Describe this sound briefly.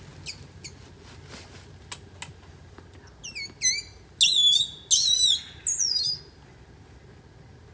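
A bird calling in woodland.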